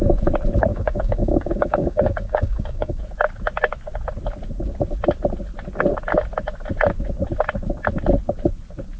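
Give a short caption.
River water heard underwater through a submerged camera housing: a muffled, steady low rumble with many small irregular clicks and ticks.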